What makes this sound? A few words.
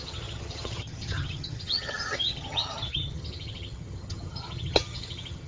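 bird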